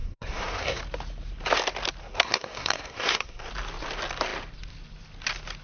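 Dry palm fronds crackling and rustling under a large stingray as it is handled and turned over on them, in several bursts, loudest about one and a half to three seconds in.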